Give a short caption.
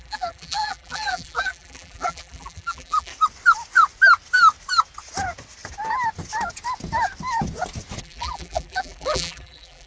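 Beagle puppies whimpering and yelping.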